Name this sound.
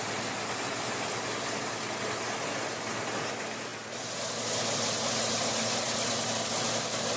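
threshing machine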